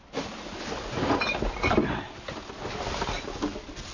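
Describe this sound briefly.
Plastic garbage bags and packaging rustling and crinkling as hands rummage through a dumpster, with bottles and cans clinking and knocking against each other.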